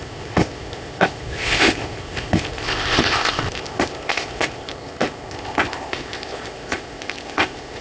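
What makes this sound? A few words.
wood chopping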